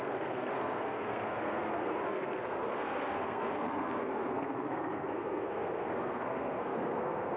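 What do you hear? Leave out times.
Loud, steady jet roar from an Avro Vulcan bomber's four Rolls-Royce Olympus turbojets as it flies its display overhead.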